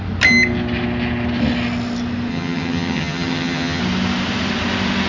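Microwave oven keypad gives one short beep as start is pressed, then the oven starts and runs with a steady hum. It is working again after a fuse-blowing fault, which the repairer puts down to the middle door interlock switch.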